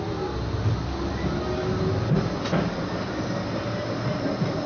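Blackpool tram running along street track, heard from on board: a steady rumble and hum of the car and its motors, with two sharp knocks a fraction of a second apart about two and a half seconds in.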